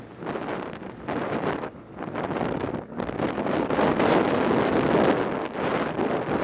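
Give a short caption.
Wind rushing and buffeting over the camera microphone of a BMW R 1200 GS Adventure riding a gravel track, with the motorcycle running mixed into it. The noise surges and dips.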